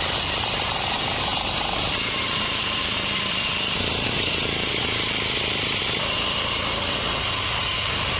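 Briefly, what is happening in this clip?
Band sawmill running and cutting through logs: a steady machine noise with a high hum from the blade, unbroken throughout.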